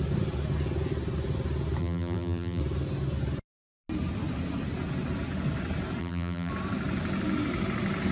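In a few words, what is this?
vehicle engine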